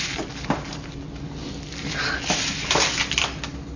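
Crinkling of candy packets being handled, in short irregular bursts, busiest about two and a half to three seconds in.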